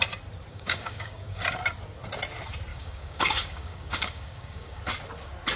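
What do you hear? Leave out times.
Hand-tool chopping.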